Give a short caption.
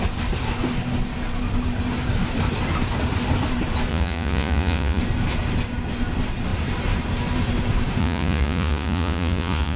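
Freight train rolling past, a steady loud rumble of steel wheels on the rails with repeated clicks over the rail joints.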